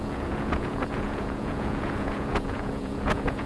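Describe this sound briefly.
Small boat's outboard motor running at a steady speed, with wind on the microphone.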